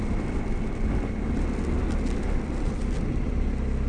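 BMW GS motorcycle running steadily on the road: a low, steady engine note under a haze of wind and road noise.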